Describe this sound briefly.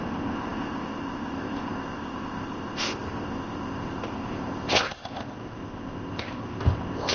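Boston terrier sneezing several times in short, sharp bursts.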